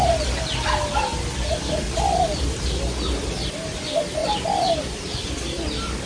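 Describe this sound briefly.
Spotted dove cooing, short coos repeated in quick succession, with small birds chirping high above it.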